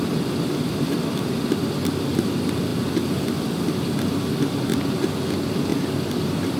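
Steady low noise, with a few faint small clicks scattered through it as a fine needle pierces the plastic film wrapped over a Bluetooth speaker's grille.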